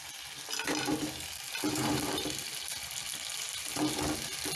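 Sauce sizzling and bubbling in a non-stick frying pan as deep-fried chicken pieces slide off a paper towel into it. Louder bursts of sizzle come about a second in, around two seconds and just after four seconds as more pieces land.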